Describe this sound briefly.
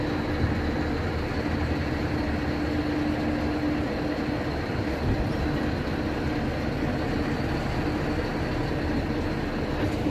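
Truck engine running as the truck rolls slowly along a steel ferry ramp, heard from inside the cab: a steady drone with a low hum.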